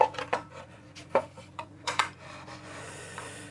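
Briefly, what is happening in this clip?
Light knocks and clicks of wooden pieces being handled and set down on a workbench.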